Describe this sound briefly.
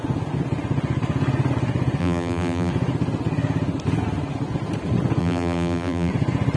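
Motor vehicle engine running steadily as it drives along an unpaved dirt road.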